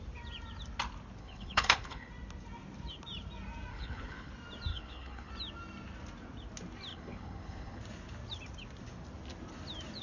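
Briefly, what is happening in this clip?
A small flock of resting hens giving soft clucks and low calls, with many short high chirps throughout.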